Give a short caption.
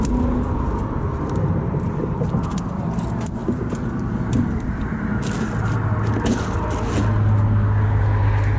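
Road traffic on the bridge: cars and trucks passing one after another, each swelling and fading over a steady low rumble. Occasional short clicks and rattles of close handling.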